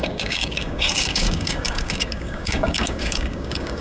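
Metal clips and pulley of a zip-line safety harness being handled, giving a series of irregular sharp clicks and rattles.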